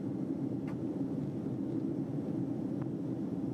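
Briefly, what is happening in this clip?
Steady engine and airflow noise inside the cabin of a Boeing 767-300ER during its climb after takeoff: an even, low-pitched rumble that does not change.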